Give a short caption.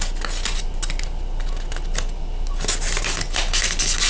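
Origami paper rustling and crinkling as hands fold and crease it, with scattered sharp crackles.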